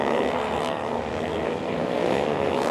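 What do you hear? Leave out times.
A pack of single-cylinder four-stroke flat-track racing motorcycles (450cc Pro Singles) racing around the oval. Several engines rise and fall in pitch again and again as the riders back off into the turns and get back on the throttle down the straights.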